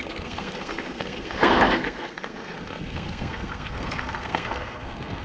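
Mountain bike rolling fast down a dirt and gravel trail: steady wind rush on the microphone over tyre noise and small rattles from the bike, with a brief louder burst of noise about one and a half seconds in.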